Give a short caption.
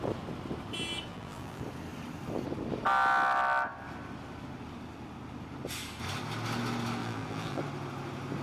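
Fire trucks' engines running as they drive in and manoeuvre.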